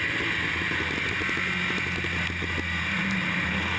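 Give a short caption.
IMCA stock car's V8 engine running hard at racing speed, heard from inside the cockpit.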